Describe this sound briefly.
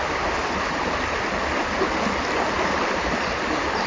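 Shallow river running over rocks, a steady rushing babble of water.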